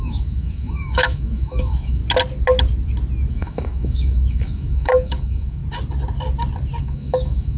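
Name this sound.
animal bell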